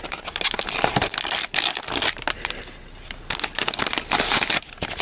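A shiny plastic blind bag being torn open and crinkled by hand: irregular crackling and tearing, with a quieter pause about halfway through.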